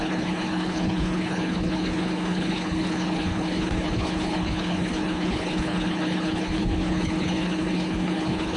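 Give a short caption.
Induction cooktop humming steadily with its cooling fan, under the sizzle of oil deep-frying egg-and-bread fritters. Now and then a slotted metal spoon clicks against the pan.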